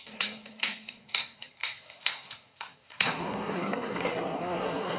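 Repeated clicks of a hand-held gas torch's igniter, about two a second, then just over three seconds in the gas catches and a steady rushing flame starts as the gas forge is lit.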